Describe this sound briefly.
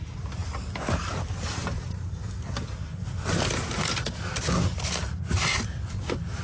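Cardboard boxes and stored clutter being shifted and rummaged through: scattered knocks, thumps and scrapes over a steady low hum.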